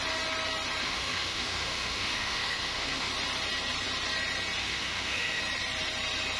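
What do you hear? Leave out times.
Band sawmill machinery running steadily with a constant mechanical drone and hum.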